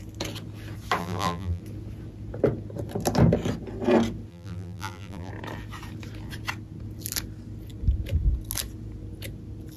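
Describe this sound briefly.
Hands working slime and soft coloured clay in clear plastic containers: a long run of short sticky clicks and crackles as the material is squeezed out and picked from the palette wells.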